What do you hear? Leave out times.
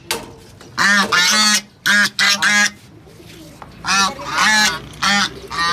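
Domestic geese honking in a rapid series of short calls.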